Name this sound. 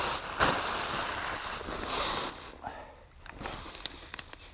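plastic bag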